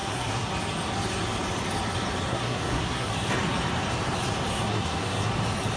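Steady, loud rumbling roar of steel roller coaster trains running on their track, echoing through a large indoor amusement-park hall. A sharp click comes about three seconds in.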